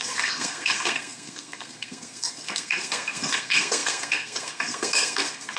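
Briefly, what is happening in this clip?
A dog nosing and licking at a hard plastic treat-puzzle feeder, making irregular clicks and knocks as the plastic parts shift and rattle.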